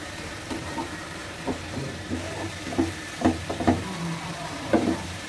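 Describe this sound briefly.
Wooden spatula stirring and scraping through a thick, oily onion masala with salted hilsa pieces in a frying pan, over a steady low sizzle of frying.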